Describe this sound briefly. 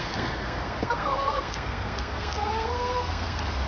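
Domestic hens making soft, contented clucking calls while feeding.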